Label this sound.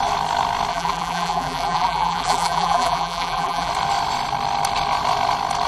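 servo motor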